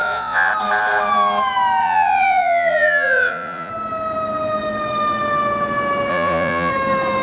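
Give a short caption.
Emergency vehicle sirens.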